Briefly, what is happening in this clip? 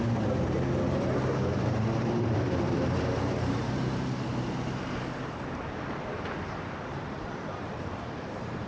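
A supercar's engine accelerating on a city street, its pitch rising and changing.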